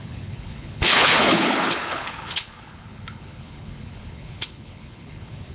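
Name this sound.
shotgun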